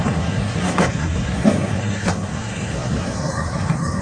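2014 Caterpillar 316EL crawler excavator running steadily as its arm and bucket are worked, with three sharp knocks between about one and two and a half seconds in.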